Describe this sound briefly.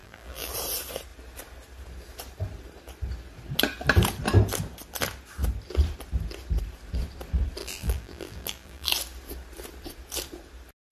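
A person eating with their hands: irregular chewing, lip smacks and crunches, broken by two brief dropouts.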